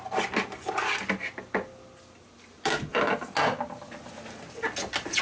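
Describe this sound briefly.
Salted napa cabbage being squeezed by gloved hands: wet squishing and crunching of the leaves, with brine dripping.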